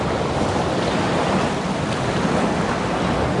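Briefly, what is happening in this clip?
Sea waves washing onto a beach: a steady, continuous rush of surf with no single break standing out.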